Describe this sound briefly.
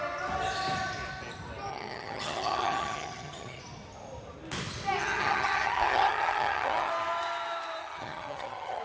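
Indoor volleyball rally on a gym floor: ball strikes, short sneaker squeaks and players' calls.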